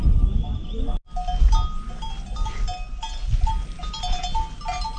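Bells on grazing livestock clinking irregularly in short, repeated rings, over a low rumble. The sound cuts out briefly about a second in.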